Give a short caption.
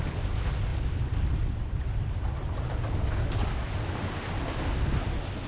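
Wind buffeting the microphone as a low, steady rumble, over the rush and splash of choppy water along a one-person outrigger canoe's hull and outrigger float as it is paddled downwind.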